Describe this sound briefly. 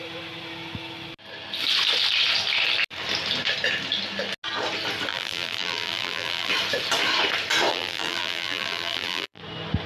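Onions sizzling as they fry in hot oil in an iron kadai, with a wooden spatula scraping and knocking against the pan. The sizzle cuts off abruptly and restarts several times.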